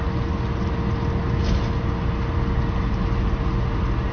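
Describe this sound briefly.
Steady low hum.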